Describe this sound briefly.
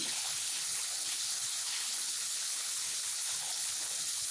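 Small pieces of dough deep-frying in hot oil in a metal pan, with a steady sizzle.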